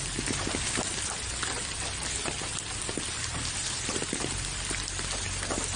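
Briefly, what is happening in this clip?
Light rain on a window pane: a steady soft hiss with scattered, irregular taps of single drops, a few of them sharper.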